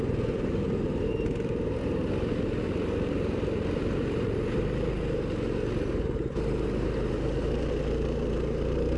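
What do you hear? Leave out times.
Mini bike engine running steadily while the bike is ridden, heard close up from the bike.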